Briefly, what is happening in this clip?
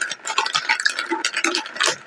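A person chewing a crunchy mouthful close to the microphone, with crisp crackling from Funyuns onion snacks.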